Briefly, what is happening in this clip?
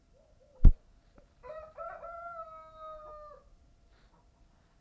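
Chickens clucking in short notes.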